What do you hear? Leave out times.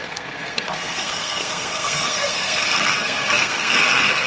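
Wood lathe running.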